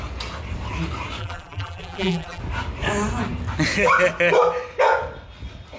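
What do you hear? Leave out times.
Pit bull-type dog whining and yipping.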